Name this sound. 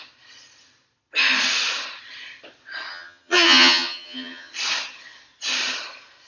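breathing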